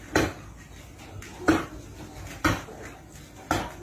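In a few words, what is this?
clay pot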